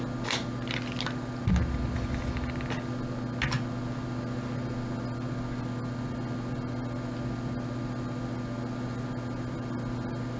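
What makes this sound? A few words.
keyboard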